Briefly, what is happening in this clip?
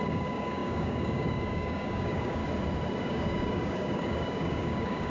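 Helicopter in flight, heard from inside the cabin: steady engine and rotor noise with a steady high whine over it.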